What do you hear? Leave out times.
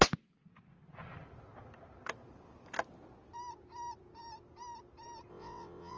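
A gunshot.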